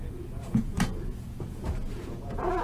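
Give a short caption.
A few faint knocks and clicks of cardboard product boxes being handled and pulled from a shelf, over a low steady room hum.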